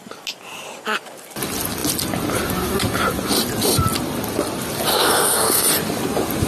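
Close-up eating sounds: fingers squishing rice and pork curry together, with small wet mouth clicks and chewing. A few sharp clicks come over near silence at first, then a low background hiss comes up about one and a half seconds in.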